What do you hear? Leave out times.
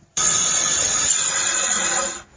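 Handheld circular saw cutting repeatedly into a wooden timber.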